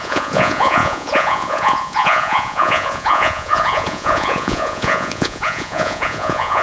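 Dogs yipping and whining over and over, with short, high, wavering calls following one another.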